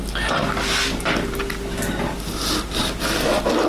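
A series of short rubbing, scraping strokes from kitchen prep: a bamboo steamer lid being handled, and a chef's knife drawn through raw fish fillet on a plastic cutting board.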